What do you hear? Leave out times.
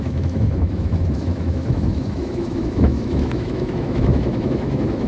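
Autec AES-425 automatic car wash machine starting up abruptly and running steadily with a deep rumble and hum, slowly growing louder.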